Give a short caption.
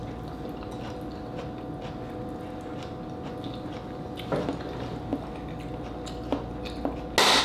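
Hard-boiled egg being peeled by hand, with small scattered clicks and crackles of the shell.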